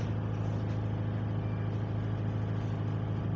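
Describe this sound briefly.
Bus engine idling steadily, heard from inside the passenger saloon.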